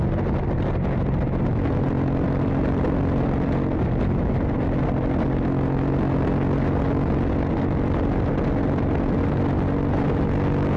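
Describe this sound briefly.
Motorcycle engine running at a steady pace while the bike is ridden, its note shifting a few times along the way.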